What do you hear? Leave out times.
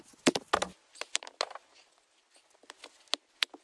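Sharp, irregular knocks and cracks of wood being worked by hand.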